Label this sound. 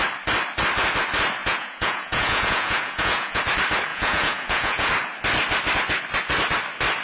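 firecrackers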